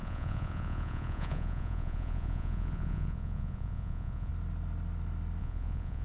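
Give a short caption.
John Deere compact tractor's engine idling steadily.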